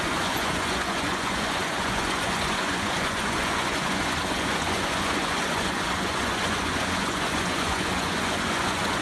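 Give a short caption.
Creek water rushing steadily over rocks and small cascades.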